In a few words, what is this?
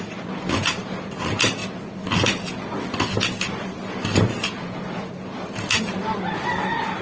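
knife cutting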